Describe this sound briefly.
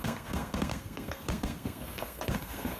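Fireworks display: aerial shells bursting in a rapid, irregular series of sharp bangs.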